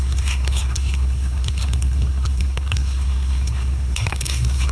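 Black-capped capuchin monkey chewing crunchy freeze-dried strawberry and banana pieces: scattered small crunching clicks, a few sharper ones about four seconds in, over a steady low hum.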